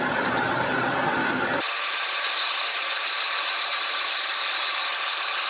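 Manual metal lathe, its three-phase motor run from a VFD, turning an aluminium bar under a deep cut: a steady machining noise with faint steady high tones, the machine running without bogging. About two seconds in, the low rumble drops away abruptly.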